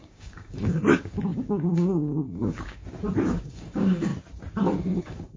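Miniature dachshunds play-growling as they wrestle: several short growls, the longest one wavering about two seconds in.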